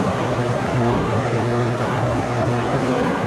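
Steady background hiss with a faint low hum: room tone, with no distinct sound from the pipette pump.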